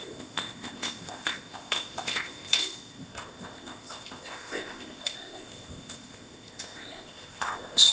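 Table tennis ball bounced repeatedly on the table by the server before serving, a run of light, sharp ticks about two a second, thinning out later.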